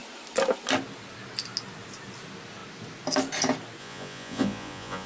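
Sparse light clicks and taps of small plastic lighter parts being handled and pried apart: two sharp clicks about half a second in, a short cluster a little past the middle, and one more near the end.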